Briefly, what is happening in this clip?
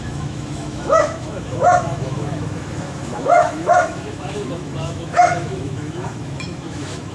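A dog barking: six short barks at uneven intervals over a steady low hum.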